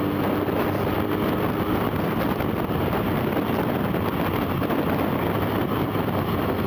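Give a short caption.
Motorcycle engine running steadily at road speed, mixed with wind noise on the microphone.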